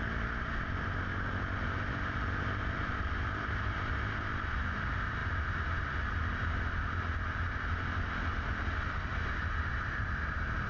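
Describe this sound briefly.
Yamaha XT660X single-cylinder four-stroke engine running through aftermarket Leo Vince exhausts while riding.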